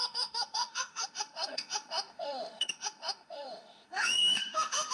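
Hearty laughter in quick repeated ha-ha sounds. About four seconds in it gives way to a high-pitched squeal lasting about half a second.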